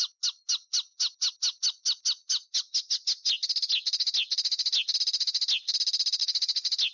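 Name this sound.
warbler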